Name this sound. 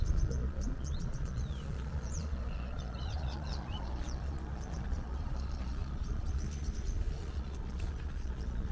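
birds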